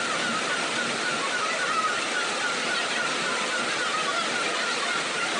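Fast-flowing floodwater rushing through a street, a loud, steady noise that does not let up.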